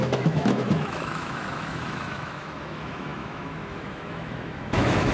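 Drum beats that stop about a second in, followed by steady road-vehicle noise with a low hum; a louder rush of noise cuts in about five seconds in.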